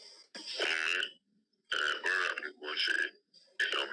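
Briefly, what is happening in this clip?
Speech only: a voice talking in short phrases with brief pauses, untranscribed.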